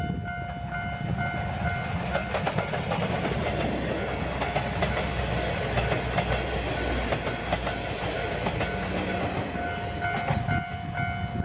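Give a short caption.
C58 239 steam locomotive hauling a passenger train.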